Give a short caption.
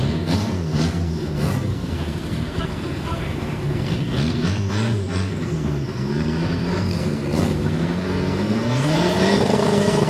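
Drag-racing car engines.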